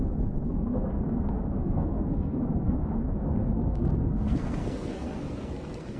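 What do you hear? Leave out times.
Underwater ambience: a deep, steady rumble with gurgling water and scattered crackles.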